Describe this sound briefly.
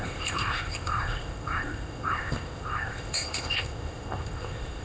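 Sharp metallic clinks of camping gear being handled while a tent is taken down.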